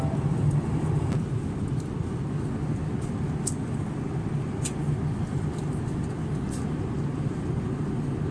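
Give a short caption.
Airliner cabin noise in cruise: a steady low drone of engines and airflow.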